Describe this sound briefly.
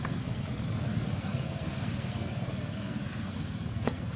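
Insects buzzing steadily.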